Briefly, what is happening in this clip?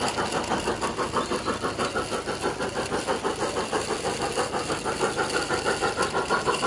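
Simulated steam-locomotive exhaust from a MyLocosound sound card in a Piko BR 24 G-scale model, played through the model's small speaker: a steady run of rapid, even chuffs as the locomotive runs.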